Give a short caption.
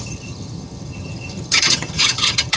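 Metal hand tools clicking and clinking as a wrench is worked on the oil cooler line's bolt under the car. Scattered single clicks come first.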